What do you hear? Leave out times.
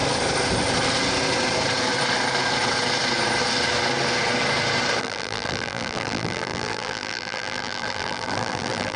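Air ambulance helicopter climbing away after take-off.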